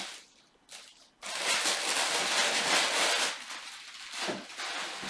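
Paper and plastic wrapping rustling and crinkling as clothes are unwrapped and handled. There are short rustles at the start and about half a second in, then a loud stretch of rustling for about two seconds, softer toward the end.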